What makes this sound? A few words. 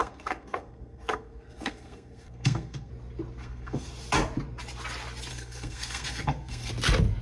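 water tap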